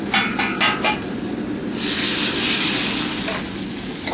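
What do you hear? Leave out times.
Fish head deep-frying in oil in a wok: a steady sizzle with scattered sharp clinks of a metal ladle and strainer.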